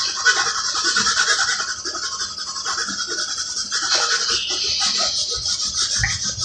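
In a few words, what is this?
pencil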